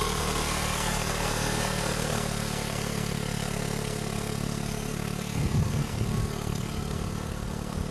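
Vespa Primavera automatic scooter engine running at steady, even revs, throttle held on while the rear brake holds the scooter to a slow ride. A brief low rumble comes about five and a half seconds in.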